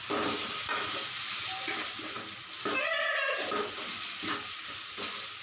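Metal spatula scraping and stirring in an aluminium kadai while egg and shredded vegetables sizzle in hot oil, with repeated scraping strokes. A short high-pitched sound rises over it about three seconds in.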